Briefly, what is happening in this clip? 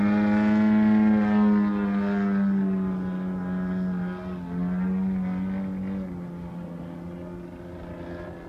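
DLE-120 twin-cylinder two-stroke gas engine of a 100cc-class Aeroworks Edge 540 radio-controlled aerobatic plane in flight, its propeller note rising and falling as it manoeuvres.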